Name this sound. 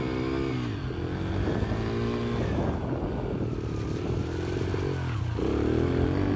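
dirt bike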